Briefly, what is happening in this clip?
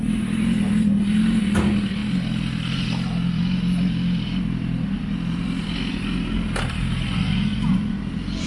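City street sound: a steady low engine hum with traffic passing and voices in the background.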